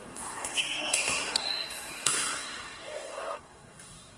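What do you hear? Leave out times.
Badminton rally: sharp racket strikes on the shuttlecock at irregular intervals, with short high squeaks and voices, echoing in a large indoor hall.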